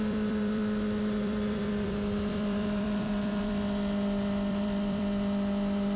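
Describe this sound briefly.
Honda CBR1000RR's inline-four engine running steadily at cruising revs under the rider.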